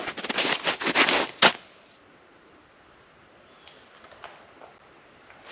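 Crunching footsteps in snow during a disc golf run-up and throw, lasting about two seconds and ending in one sharp, louder crunch at the release. After that only a faint outdoor background with a few light ticks remains.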